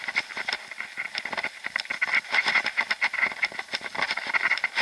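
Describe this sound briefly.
Mountain bike rolling fast along a gravel forest track: tyres crunching over the stones and the bike rattling over the bumps in a dense, uneven clatter.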